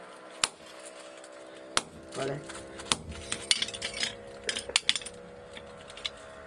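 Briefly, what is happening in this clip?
Hammers striking hot iron on a steel anvil block while an axe head is forged by hand.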